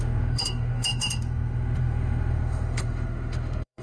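A few light glass clinks on a glass beaker, each with a short high ring, over a steady low hum.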